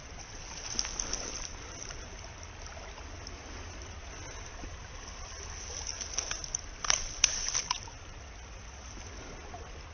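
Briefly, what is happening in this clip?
Steady flow of a river, with a hand rummaging through wet grass and weed at the water's edge.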